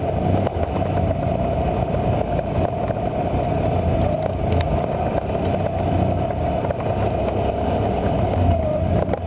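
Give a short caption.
ATV engine running steadily at trail-riding speed.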